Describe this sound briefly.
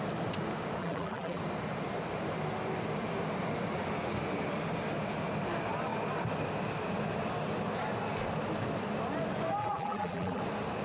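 Reverberant ambience inside an air-supported sports dome: the steady rushing noise of the dome's fans runs under distant, echoing shouts and calls from soccer players and onlookers.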